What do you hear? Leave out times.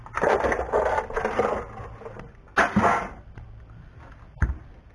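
Knocks and clatter of hard plastic and metal parts being handled and pried apart while an appliance is stripped down.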